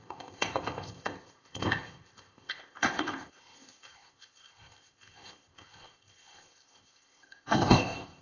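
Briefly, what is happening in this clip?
Metal clanks, knocks and scrapes of a large pipe wrench being fitted and worked on the threaded end cap of a hydraulic cylinder clamped in a steel bench vise, coming in irregular bursts.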